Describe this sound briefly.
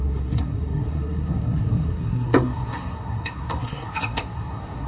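A wrench on a socket extension clinking against a car's suspension bolts.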